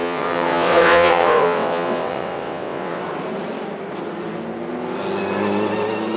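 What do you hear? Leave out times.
Ferrari Testarossa's flat-12 engine accelerating hard through the gears.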